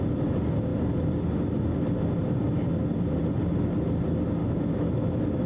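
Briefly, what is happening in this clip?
Steady cabin noise of an Airbus A320neo airliner in flight: airflow rush and the drone of its CFM LEAP-1A engines, with a constant low hum under it.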